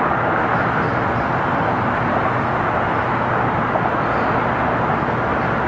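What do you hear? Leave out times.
Airbus A320 jet engines heard from the ground as the airliner descends on approach with its gear down.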